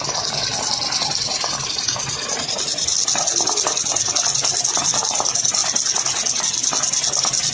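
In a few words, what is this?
water spray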